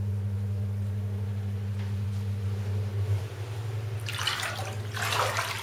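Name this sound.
bath water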